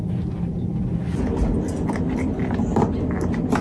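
A small puppy chewing and biting at a cardboard dog advent calendar box, with scattered crunches and crackles starting about one and a half seconds in, and two sharper clicks near the end.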